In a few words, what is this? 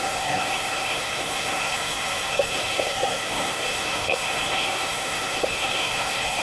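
scuba bubbles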